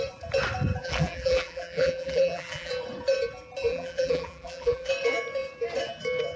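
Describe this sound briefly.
Livestock bells clanking steadily and unevenly as a camel herd moves about.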